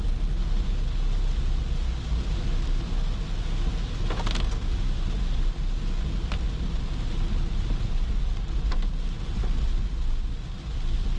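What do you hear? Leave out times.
A car driving on a wet road in the rain: a steady low rumble with the hiss of rain and wet tyres, and a few sharp ticks.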